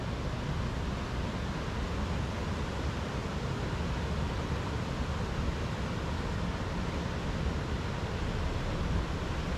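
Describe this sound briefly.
Steady rush of a fast-flowing mountain stream, growing a little louder.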